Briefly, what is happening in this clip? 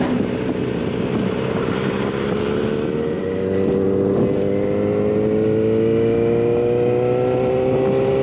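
Motorcycle engine running on the move over a steady rushing noise.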